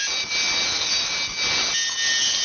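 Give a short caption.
Sliding table saw running and cutting shallow notches across thin wooden muntin bars. The sound is a steady motor hum with the noise of the blade in the wood, in several stretches that change abruptly.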